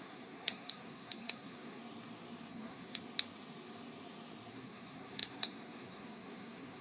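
Small plastic button or switch clicking in four quick press-and-release pairs, each pair two sharp clicks a fraction of a second apart, as the LED lights are switched between modes and off. A faint steady hum sits underneath.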